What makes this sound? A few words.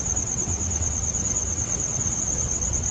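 cricket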